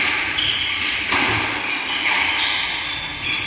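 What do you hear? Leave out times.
Squash rally.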